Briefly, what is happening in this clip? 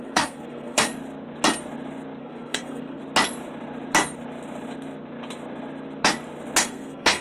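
Hand hammer forging a red-hot steel cleaver blade on an anvil.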